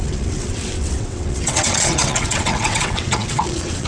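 A pastel stick scratching across paper in rapid back-and-forth strokes, starting a little under two seconds in and stopping near the end, over a low steady room hum.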